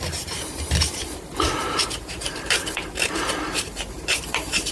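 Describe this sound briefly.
Knife blade paring small chips off a hand-held yellow piece in a series of short, faint scraping cuts.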